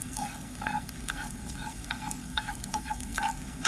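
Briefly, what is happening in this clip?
Cooked rice being stirred and tossed with kitchen tongs in a hot non-stick frying pan, with light scraping ticks over a faint sizzle.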